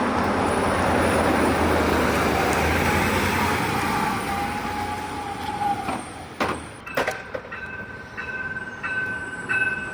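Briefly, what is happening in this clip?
Natural-gas city buses running: articulated Solaris Urbino 18 and Scania Citywide LFA buses idling and pulling in and away.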